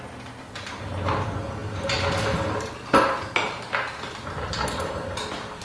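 Steel floor jack being worked and pulled out from under a car on a concrete floor: metal rattling, with a few sharp clanks around the middle.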